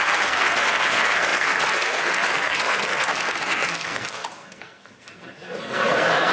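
Studio audience applauding. The clapping dies away about four and a half seconds in, and after roughly a second of near quiet it starts up again at full strength.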